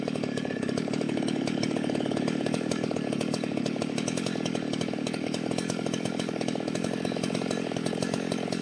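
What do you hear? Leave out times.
Modified Husqvarna 61/272 two-stroke chainsaw blipped up to speed and let off several times.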